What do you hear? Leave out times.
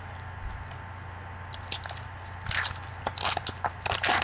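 A foil trading-card pack wrapper being torn open and crinkled by hand.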